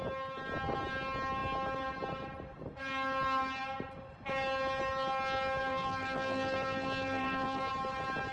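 EMD GP switch locomotive's air horn sounding for a grade crossing: a long blast, a short one, then another long blast of about four and a half seconds, the close of the long-long-short-long crossing signal. Wind gusts on the microphone underneath.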